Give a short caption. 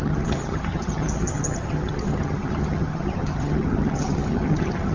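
River water flowing with a steady rush, with many short, high chirps of small birds all through.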